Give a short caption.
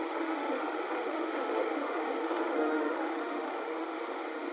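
Diesel engines of crawler excavators running steadily as a Volvo excavator digs and swings.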